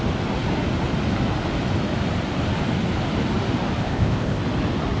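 Steady rushing of fast-flowing creek water, an even unbroken roar like rapids or a waterfall.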